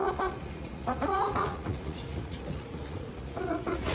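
Chickens clucking in three short bouts of calls: at the start, about a second in, and again just before the end.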